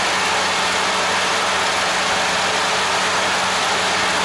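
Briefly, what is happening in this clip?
Kubota ARN460 combine harvester running steadily as it cuts standing rice: a loud, even engine and machinery noise with a steady low hum.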